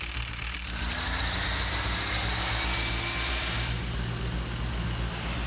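A fire truck's engine running steadily, a low rumble under a loud rushing hiss that fits water jetting from a fire hose.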